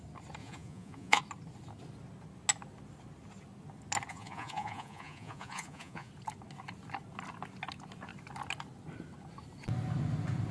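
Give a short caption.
Small thin wooden slats clicking and clattering against each other and against a plastic scoop as they are picked up and dropped in, in irregular sharp knocks.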